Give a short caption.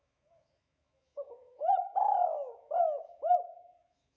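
Spotted dove (tekukur) cooing.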